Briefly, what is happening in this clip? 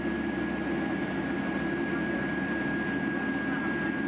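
Steady cabin noise inside a Boeing 737-800 climbing after takeoff: the CFM56 turbofan engines and rushing air make a continuous low rumble, with a thin high whine above it that sinks slightly in pitch.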